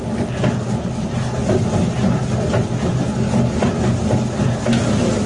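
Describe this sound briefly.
Spiral dough mixer running at high speed, its hook kneading stiff sweet bread dough in a turning steel bowl.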